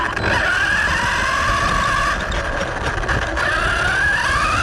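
Brushless motor and drivetrain of an Arrma Talion RC truck whining as it drives over gravelly dirt, close to an onboard camera, with tyre and gravel noise beneath. The whine sags early on, holds, then dips and climbs again near the end as the throttle comes back on.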